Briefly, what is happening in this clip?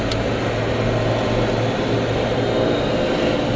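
Car engine, heard from inside the cabin, pulling away from a stop.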